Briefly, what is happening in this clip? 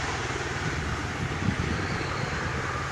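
A road-race peloton of racing bicycles passing close by at speed, making a steady rushing whirr of tyres and freewheels. A low, steady engine hum runs underneath.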